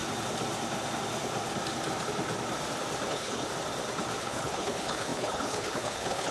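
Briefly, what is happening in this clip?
Old horizontal milling machine running, its electric motor and hydraulic pumps giving a steady mechanical whir with several steady tones. The hydraulic table does not move, jammed by plungers stuck in the valve block.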